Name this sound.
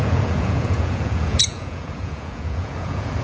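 lovebird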